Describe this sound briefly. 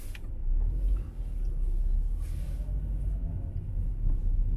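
Car driving, heard from inside the cabin.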